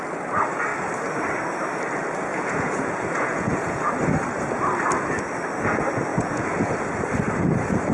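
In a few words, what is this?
wind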